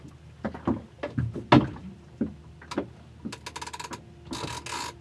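Fishing gear being handled on a small boat: several separate knocks and clatters, one sharper than the rest, then a quick run of rapid clicks and a short hiss near the end.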